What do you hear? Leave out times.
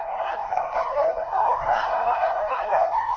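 A team of sled dogs yelping, howling and barking together in a continuous chorus, many voices overlapping. It is the excited clamour of sled dogs while the team is being hooked up before a run.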